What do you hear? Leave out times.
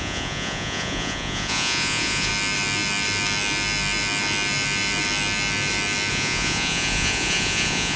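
Cordless electric hair clipper with a No. 1 guard buzzing steadily as it cuts hair. Its sound changes abruptly a few times as it is pressed and moved along the head.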